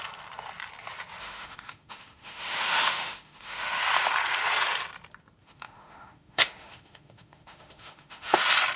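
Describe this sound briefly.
Homemade paper-plate ocean drum tilted back and forth.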